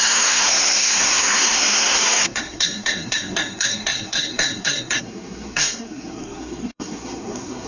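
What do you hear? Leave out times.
Knife-blade hand work in quick cuts: a loud steady abrasive rush of steel being sanded.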